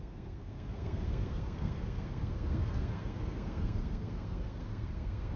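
Heavy truck with a freshly overhauled transmission driving on the highway, heard from inside the cab: a steady low engine and road rumble.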